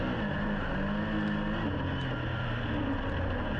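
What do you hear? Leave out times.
A pack of dirt-track super saloon V8 engines running together, heard from trackside.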